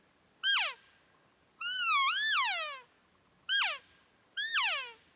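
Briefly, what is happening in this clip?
Elk call blown by mouth to imitate a cow elk in heat: about eight high, whistly mews, each sliding down in pitch.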